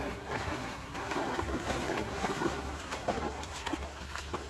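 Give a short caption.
A dog bounding through shallow flood water.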